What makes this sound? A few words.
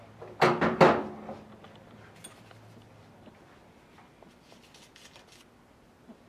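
drill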